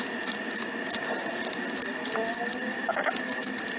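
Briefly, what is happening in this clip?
Flexcut detail knife slicing shavings off a basswood block as it is roughed out by hand: faint, scattered scrapes and clicks of the blade cutting the wood.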